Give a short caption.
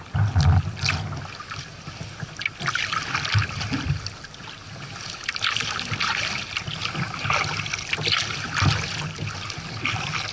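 Kayak paddle strokes through calm sea water: blades dipping and pulling, with irregular splashes and drips running off the blades.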